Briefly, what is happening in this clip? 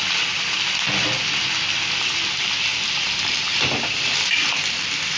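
Tofu and vegetables sizzling steadily in hot oil in a wok, with a few short clicks as the metal spatula knocks and scrapes against the pan.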